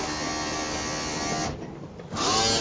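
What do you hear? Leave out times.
Travel trailer's electric slide-out motor running when the newly replaced slide-out switch is pressed.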